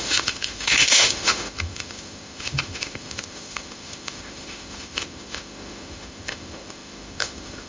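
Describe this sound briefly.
Glossy slime stretched, folded and pressed by hand, crackling and popping in bunches of sharp clicks.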